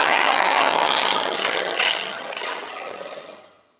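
Several voices talking at once in a large hall, with a thin high whistle loudest about two seconds in. The sound fades out near the end.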